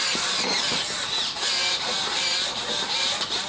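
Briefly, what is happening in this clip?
Powerful hobby servo motors whirring and whining as they drive a robot doll's limbs, in many short whines that rise and fall as each move starts and stops.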